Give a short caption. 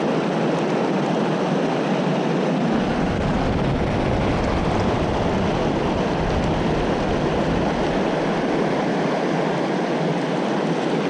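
Whitewater rapids of a mountain river rushing steadily.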